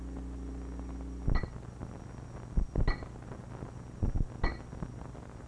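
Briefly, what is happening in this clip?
Silver mallet driving the final spike into the rail tie, metal striking metal.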